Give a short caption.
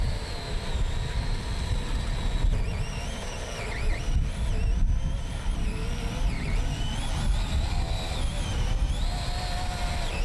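Handheld power tool running as it cuts apple tree branches.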